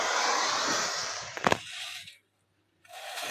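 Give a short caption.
Paper model lander catching fire from a match and flaring up.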